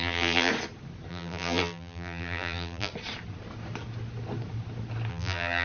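Eating sounds of a person chewing a big mouthful of naan bread with curry, in a few short wet bursts of chewing and smacking. A low steady hum comes in during the second half, from about three and a half seconds in.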